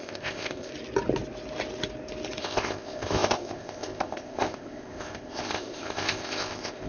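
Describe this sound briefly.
A mailed package being opened by hand: irregular crinkling, rustling and tearing of the packaging, with sharper crackles now and then, over a faint steady hum.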